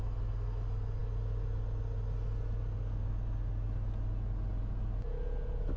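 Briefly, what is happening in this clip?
Semi truck's diesel engine idling with a steady low hum.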